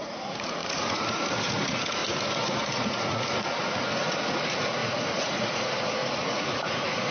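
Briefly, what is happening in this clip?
G scale model train running on garden-railway track, with a steady motor and gear whine over the light clicking of wheels on rail joints.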